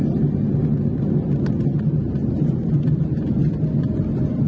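Steady low rumble of a Boeing airliner heard from inside the cabin as it rolls along the runway after landing.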